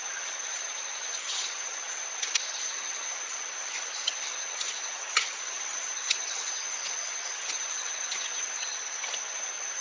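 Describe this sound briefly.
Tropical forest insects: a steady high-pitched drone with shorter chirping calls coming and going over it. Scattered sharp clicks and knocks stand out here and there.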